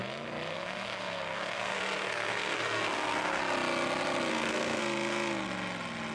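Tatra 805 truck's engine running under load while the truck works across a steep dirt slope. The engine note rises and falls as the revs change, getting louder towards the middle.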